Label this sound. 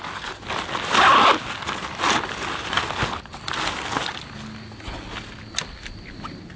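backpack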